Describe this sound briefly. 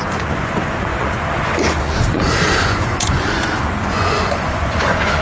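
Car hood being released and raised, heard as a few light clicks and a knock over a steady low rumble.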